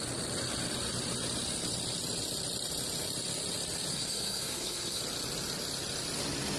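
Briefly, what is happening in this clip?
Honda GX four-stroke brush cutter engine running steadily while its nylon trimmer line cuts grass.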